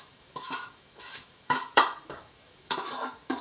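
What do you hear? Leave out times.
A kitchen utensil scraping and knocking against an aluminum pot as cooked onions are scraped out into a paper-towel-lined pot to drain their fat.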